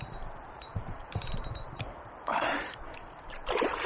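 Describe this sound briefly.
A spinning reel and rod being handled with light clicks.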